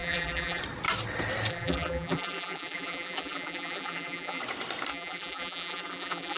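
A sugar cube rubbed and turned in dry ash on a sheet of paper, making gritty scratching with a quick run of small clicks. The clicks grow busier about two seconds in.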